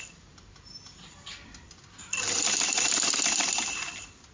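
Sewing machine stitching a rolled hem through a hemmer foot, in rapid, even stitches: a run of stitching ends just at the start, and after a pause of about two seconds another run of about two seconds follows.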